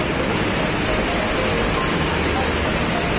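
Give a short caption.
Waterfall on a mountain river: white water pouring down stepped rock ledges in a steady, unbroken rush of noise that stays at the same level throughout.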